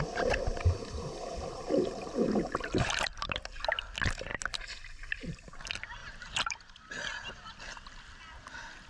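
Water splashing and sloshing close by, with irregular sharp splashes and gurgling.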